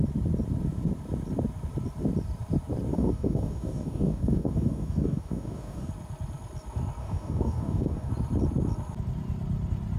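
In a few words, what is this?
wind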